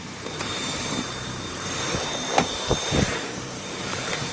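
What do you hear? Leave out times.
Dyson V8 Absolute cordless stick vacuum running steadily on low power with a high motor whine. Frequent short knocks and thumps come through as the wand and tool bump along surfaces.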